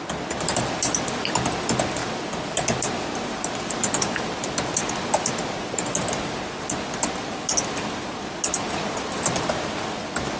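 Typing on a computer keyboard: faint, quick, irregular key clicks in short runs as code is entered.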